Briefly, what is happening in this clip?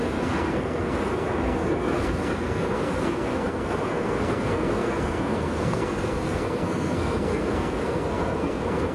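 Metro train running between stations, heard from inside an 81-717/714 car: a loud, steady rumble of wheels on rails.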